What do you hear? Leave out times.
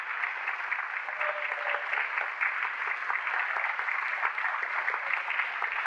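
Audience applauding.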